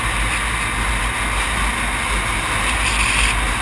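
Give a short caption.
Wind buffeting the microphone of a camera mounted outside a vehicle moving along a highway, mixed with tyre and road noise: a steady rushing rumble with no distinct engine note.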